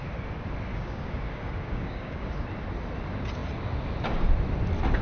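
City street ambience with road traffic; a passing vehicle's low rumble grows louder about four seconds in, with a few sharp clicks around it.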